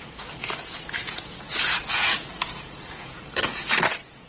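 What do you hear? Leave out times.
Hands rubbing and scraping at a small makeup palette case and its packaging.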